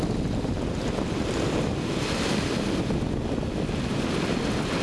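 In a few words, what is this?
wind noise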